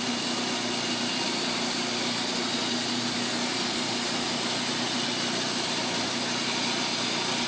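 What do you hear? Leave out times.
The Honda GX390 single-cylinder engine powering a portable sawmill, running steadily with an even, unbroken drone.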